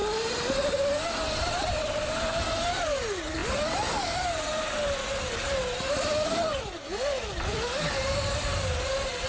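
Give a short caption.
Surron L1e electric dirt bike's motor whining, its pitch rising and falling with the throttle.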